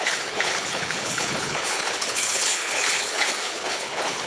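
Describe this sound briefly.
Freight train rolling past with wheels clicking over the rail joints and cars rattling.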